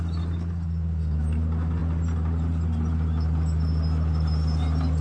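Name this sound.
diesel engine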